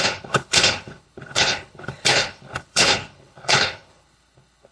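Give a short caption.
Kitchen knife chopping baby carrots directly on a bare countertop, with no cutting board.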